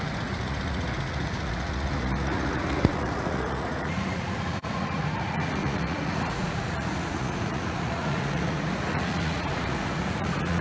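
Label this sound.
traffic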